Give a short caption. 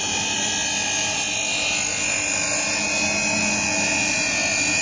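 A motor running steadily: a continuous hum with a thin high whine held above it.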